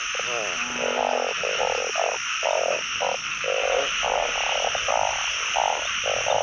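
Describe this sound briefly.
Pond chorus of calling frogs, narrow-mouthed frogs (อึ่ง) among them. A dense steady high-pitched chorus runs throughout.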